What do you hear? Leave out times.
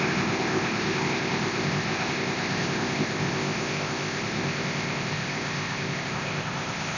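Light aircraft's engine and propeller running steadily in flight, heard inside the cabin as a loud, even drone with a strong low hum.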